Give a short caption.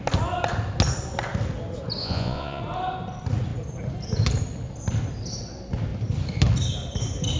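A basketball bouncing on a hardwood gym floor during live play, repeated sharp knocks echoing in a large hall, with players' voices calling out now and then.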